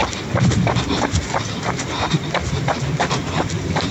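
Quick footsteps on a concrete path: a fast, fairly faint run of light clicks and low thuds, about four or five a second.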